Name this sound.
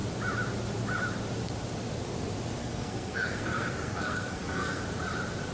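bird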